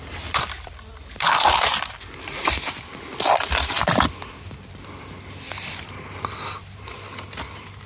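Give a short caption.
Steel pry bar working a crack in a rock.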